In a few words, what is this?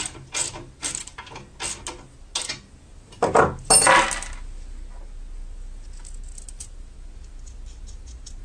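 ratchet wrench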